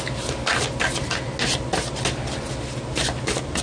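Tarot cards being shuffled and handled, a faint run of quick, irregular card snaps and flicks.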